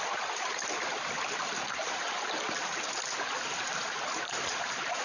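Shallow rocky stream running: a steady rush of flowing water with faint ticks mixed in.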